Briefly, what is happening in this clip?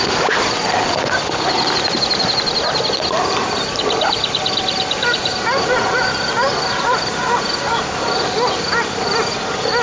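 Mountain countryside ambience: many faint bird calls scattered throughout over a steady, high, evenly pulsed insect chirring.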